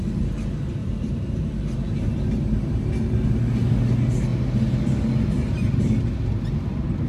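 Steady low engine hum and road noise of a moving vehicle, heard from inside its cabin.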